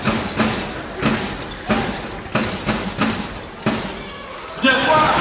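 A basketball being dribbled on a hardwood arena floor, one bounce about every two-thirds of a second, over the murmur of the crowd. Near the end the crowd noise grows louder.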